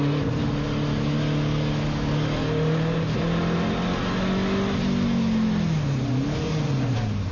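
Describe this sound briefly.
Renault 5 Turbo 2's mid-mounted turbocharged four-cylinder engine heard from inside the cabin under hard driving, its pitch holding steady for stretches and stepping down with the gears.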